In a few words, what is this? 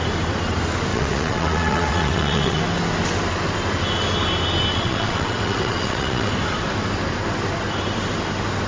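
vehicle horn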